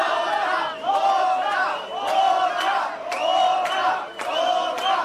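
Concert crowd chanting in unison, the same shouted call repeated about once a second, with sharp claps among the voices.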